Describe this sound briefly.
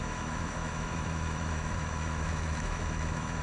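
Small RC airplane's motor heard close up from a camera on the airframe.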